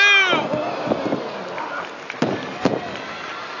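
Referee's hand slaps the ring mat on a two-count, then arena crowd noise. About halfway through, two sharp thuds on the ring land about half a second apart.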